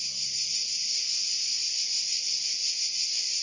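A steady, high-pitched hiss-like drone that continues without change while nobody speaks.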